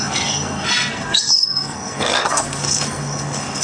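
A bird gives a short, sharp rising chirp about one and a half seconds in. Under it are faint, evenly repeated high chirps and a steady low hum.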